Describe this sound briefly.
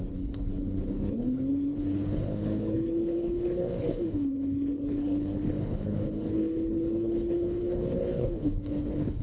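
Porsche 911 Carrera S flat-six engine heard from inside the cabin, pulling hard on a track lap. Its note climbs under acceleration and drops sharply at gear changes several times, with stretches where it eases off the throttle for corners.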